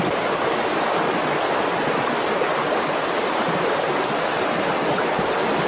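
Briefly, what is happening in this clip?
Steady rushing of flowing water, like a stream, unchanged throughout, with thin high steady tones above it that step to a new pitch a few times.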